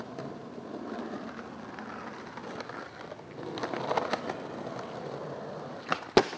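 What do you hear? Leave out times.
Skateboard wheels rolling on asphalt, a steady grainy rumble, broken by sharp clacks of the board hitting down.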